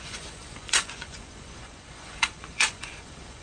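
Sharp plastic clicks as a spring-powered toy ping pong ball shotgun is handled. There are four clicks in all, the two loudest about half a second in and about two and a half seconds in.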